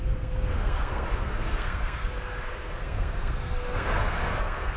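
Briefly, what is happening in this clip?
Airbus A330-300's Rolls-Royce Trent 772 jet engines on the landing roll: a deep, heavy rumble with a faint steady whine, swelling louder and easing off several times.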